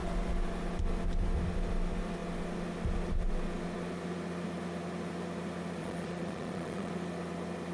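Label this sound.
truck engine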